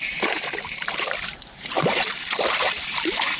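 Short, irregular splashes of water with a few light knocks, as a hooked crappie is brought up to a small jon boat.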